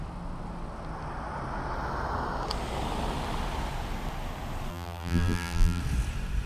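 Street traffic noise: a car passes, its tyre and engine sound swelling and fading over a few seconds. About five seconds in, low gusts of wind buffet the microphone.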